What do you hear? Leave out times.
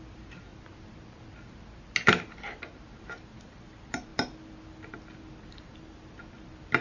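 Metal fork clinking and scraping against an open sardine tin and a plate as fish are lifted out.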